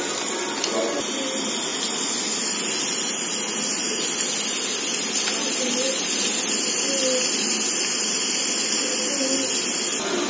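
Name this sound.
frying oil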